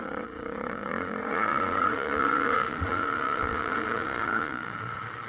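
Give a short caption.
Motocross bike engines revving hard and easing off as they ride the track, the pitch climbing and dropping again and again.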